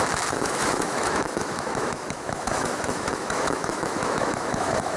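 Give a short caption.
Fireworks display firing.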